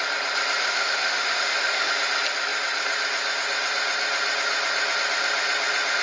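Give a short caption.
Oil-film friction tester running: its electric motor turns a steel roller that rubs against a weighted test sample in 5W-40 oil heated to 100°C, a steady machine whine with a strong high tone. Weights keep being added to the lever arm to load the oil film until the machine stalls.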